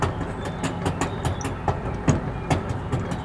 Soundscapes > Urban
Subject : Date : 2025 05/May 19 around 13h Location : Albi 81000 Tarn Occitanie France Weather : Hardware : Zoom H2n on a "gooseneck/clamp" combo for action cams. Processing : Trim and normalised.